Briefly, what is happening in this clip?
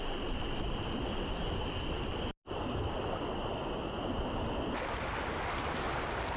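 Steady rushing of a shallow river flowing over stones.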